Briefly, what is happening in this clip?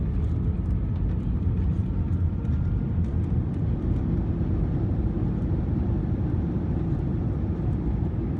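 Cabin noise of an Airbus A320 with IAE V2500 engines landing, heard from a window seat over the wing: a steady rumble of engines and airflow, with the engine tones dropping in pitch shortly before touchdown.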